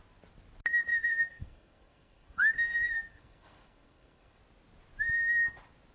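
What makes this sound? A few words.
whistle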